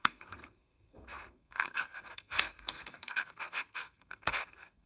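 Hands working at a clear plastic toy blister pack: irregular crinkling and scratching of the plastic, with a few sharp clicks.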